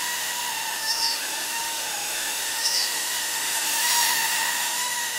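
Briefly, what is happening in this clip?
Steady high whine of a quadcopter drone's propellers, holding one pitch.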